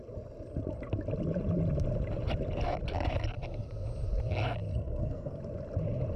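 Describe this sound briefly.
Underwater audio from a camera with scuba divers: a steady muffled low rumble.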